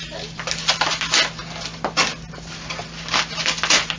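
Brown wrapping paper crinkling and tearing in short, irregular rasps, several in a row, as a Shetland Sheepdog rips at a wrapped present.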